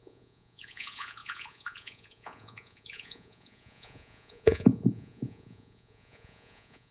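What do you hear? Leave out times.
Water pouring and splashing in an earthenware foot-washing basin.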